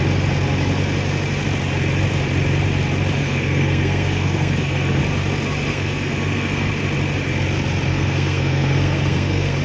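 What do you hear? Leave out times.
Diesel engine of a JCB 3DX backhoe loader idling steadily, an even low hum with no revving.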